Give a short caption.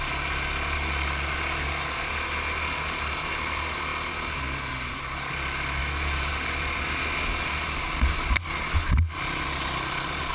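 ATV engine running steadily as the quad rides along a dirt trail.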